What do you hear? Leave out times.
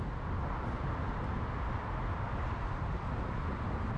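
Steady road rumble and wind noise on the microphone of a vehicle driving along city streets, with traffic passing.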